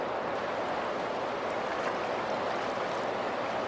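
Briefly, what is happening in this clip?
A wide, swift river flowing, a steady rush of water.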